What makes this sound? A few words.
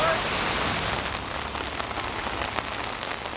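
rain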